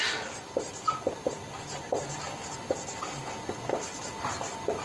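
Marker pen writing on a whiteboard: a scatter of short taps and scrapes as the tip strokes out letters.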